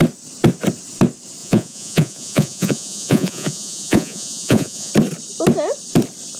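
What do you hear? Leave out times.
Claw hammer repeatedly striking a box.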